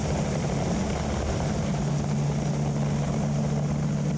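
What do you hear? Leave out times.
Yamaha MT-09 Tracer's three-cylinder engine running through an Akrapovic titanium exhaust while riding. The engine note holds steady for stretches and shifts pitch a few times.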